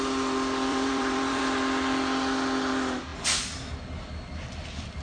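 Union Pacific Big Boy 4014's multi-chime steam whistle blowing one long, loud chord that cuts off about two and a half seconds in, followed by a brief hiss, over the low rumble of the passing train.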